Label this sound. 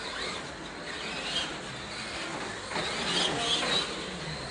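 R/C truck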